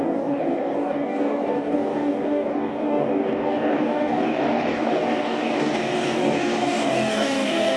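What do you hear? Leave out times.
Water ski racing boats' engines running flat out, a loud steady drone with several pitch lines.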